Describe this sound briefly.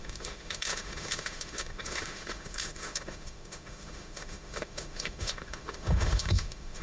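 Plastic piping bags crinkling and rustling as they are handled and squeezed, with a few brief louder crinkles and soft dull bumps.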